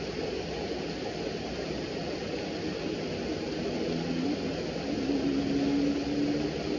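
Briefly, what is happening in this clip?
Steady rush of shallow river water.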